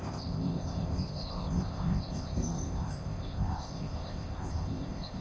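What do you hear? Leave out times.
Steady low rumble of a moving vehicle, with faint short high chirps recurring over it.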